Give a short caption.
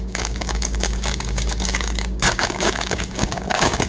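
A 2021 Topps Heritage baseball card pack being torn open by hand.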